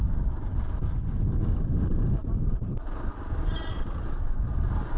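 Motorcycle being ridden: its engine running under a steady wind rumble on the microphone, with a short high tone about four seconds in.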